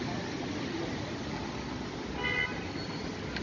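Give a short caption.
Steady street traffic noise from passing motorbikes and cars.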